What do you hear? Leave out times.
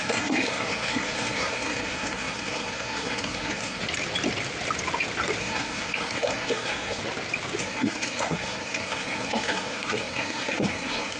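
Light rain: scattered raindrops ticking irregularly on nearby surfaces over a faint steady hiss.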